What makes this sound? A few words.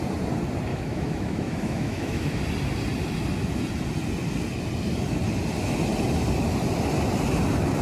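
ocean waves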